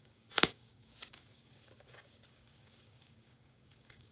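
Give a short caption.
A small paper or card package being handled and opened by hand.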